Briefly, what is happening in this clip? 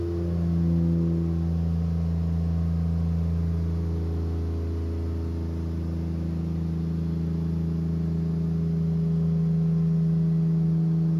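BMW E30's M20B25 2.5-litre straight-six running at steady, raised revs.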